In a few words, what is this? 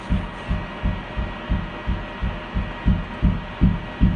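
head banging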